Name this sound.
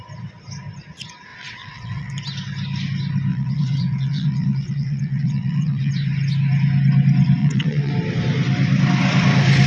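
engine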